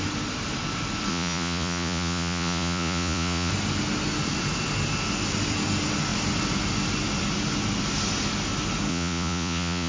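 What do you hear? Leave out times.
Machinery of a wood pellet production line running together: rotary drum dryer, sawdust belt conveyor and dust-collector fans.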